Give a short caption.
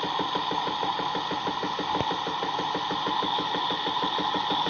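Jura Giga X3 bean-to-cup coffee machine making a cappuccino.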